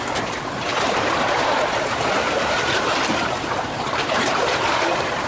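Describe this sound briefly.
Harbour-side ambience of calm sea water lapping and trickling.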